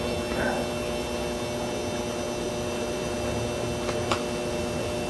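Steady electrical hum with a faint hiss under it, and two faint ticks about four seconds in.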